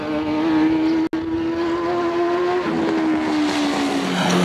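Suzuki GSX-R sportbike's inline-four engine held at high, steady revs during a slow-speed stunt. It eases off about three seconds in and drops lower near the end, with a rising hiss over the last second or so. The sound breaks off for an instant just under one and a half seconds in.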